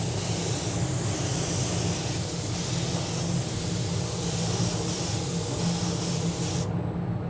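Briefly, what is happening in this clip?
Gravity-feed spray gun hissing steadily as it sprays a wet coat of Cerakote.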